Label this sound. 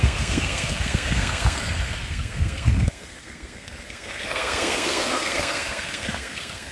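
sea waves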